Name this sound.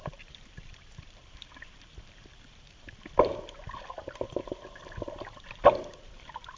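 water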